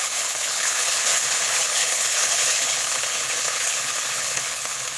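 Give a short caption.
Pieces of marinated pork sizzling as they pan-fry in hot oil in a nonstick wok.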